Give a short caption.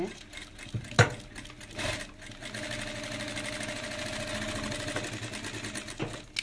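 Sewing machine stitching through thick fur fabric: after two sharp knocks early on.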